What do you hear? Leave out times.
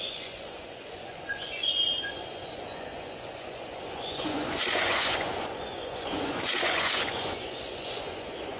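Small birds chirping and calling on and off over steady outdoor background noise.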